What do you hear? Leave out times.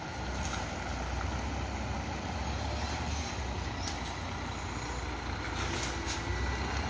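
Scania K420 rear-engined coach pulling away and turning.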